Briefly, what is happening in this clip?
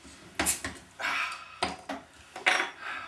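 Glass beer bottle being opened and handled, with a few sharp clicks and clinks.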